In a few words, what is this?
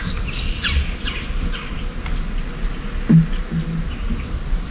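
bird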